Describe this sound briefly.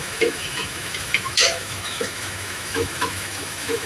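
Kienyeji chickens giving faint, short low clucks.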